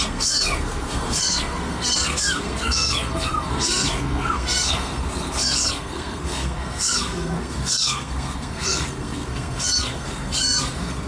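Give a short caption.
A very young kitten mewing over and over.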